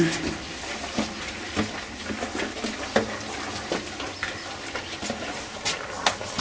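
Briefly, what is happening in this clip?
Footsteps on a gritty stone floor in a small rock-cut chamber, a run of irregular scuffs and clicks.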